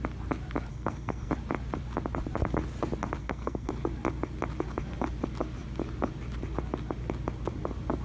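Guinea pig making quick, irregular popping clicks, several a second, the busiest and loudest run about two and a half to three and a half seconds in. The owner calls it a mix of mini-fireworks and snuffling, and worries it may be a sign that she is sick.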